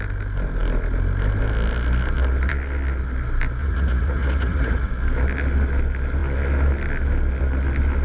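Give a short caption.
Vehicle engine running at low speed over a rough, rocky dirt track, heard up close from the bonnet, with constant knocks and rattles from the bumpy ground. The engine note dips and picks up again a few times.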